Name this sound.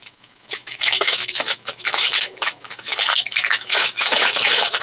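card pack wrapper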